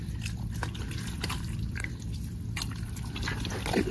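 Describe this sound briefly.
Wet squelching and sloshing of mud and water as hands plunge into a muddy burrow to flush out a snake eel.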